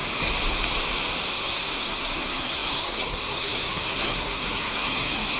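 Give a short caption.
River whitewater rushing steadily through rapids, a continuous hiss of moving water, with a few louder low bumps on the microphone.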